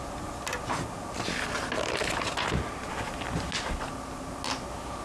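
Plastic Lego bricks clicking and tapping as a half-built model is handled and turned in the hands: scattered light clicks, with a short cluster about one and a half seconds in.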